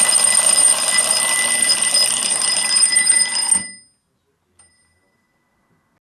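A bell ringing continuously for nearly four seconds, then stopping suddenly with a brief fading ring.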